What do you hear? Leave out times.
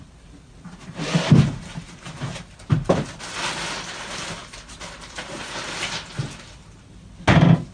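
Someone rummaging off-camera for a pair of pliers.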